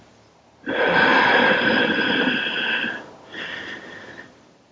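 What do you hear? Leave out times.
A woman's slow, deep, audible breathing.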